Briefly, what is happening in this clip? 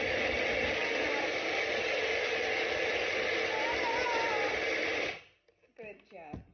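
Magic Bullet personal blender running steadily while its cup is held pressed down onto the motor base, blending a thick fruit smoothie.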